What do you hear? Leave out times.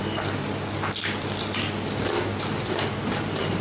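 Close-up eating sounds: chewing and wet mouth smacks, with fingers squishing rice and curry against a steel plate. A string of soft irregular clicks and smacks.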